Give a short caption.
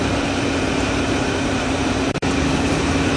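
Steady mechanical hum with a constant low tone, like a fan or air conditioner running.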